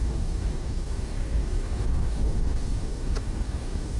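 Low, steady rumbling room noise, with one short sharp click about three and a half seconds in.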